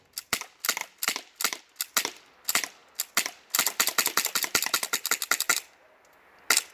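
CO2 blowback airsoft pistol firing a string of sharp shots, about three a second, with the slide cycling on each. A faster flurry of shots comes from about three and a half to five and a half seconds in, then a few spaced shots near the end.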